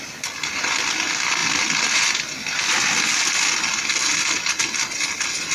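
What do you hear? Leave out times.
Stick-welding arc crackling as a 2 mm electrode, fed straight from 24-volt solar panels at about 30 amps, burns against steel.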